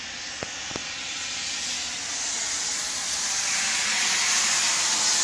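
A car driving past on the wet, slushy street, its tyre hiss building over several seconds and peaking near the end, over a steady background hiss. Two light clicks about half a second in.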